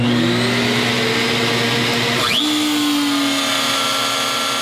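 DeWalt router, the Shapeoko CNC's spindle, switched on: its motor whine rises as it spins up over the first second or so, then runs steadily at speed. About halfway through, a short rising whine joins in and a second steady tone follows.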